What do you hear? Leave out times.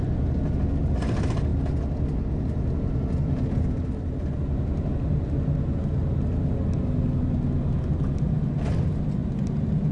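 Bus engine running steadily, heard from inside the passenger cabin.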